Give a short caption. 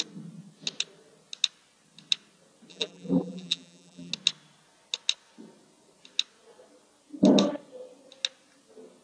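Computer mouse clicking: single sharp, faint clicks at irregular intervals as anchor points are placed one by one, with a few soft, duller knocks between them.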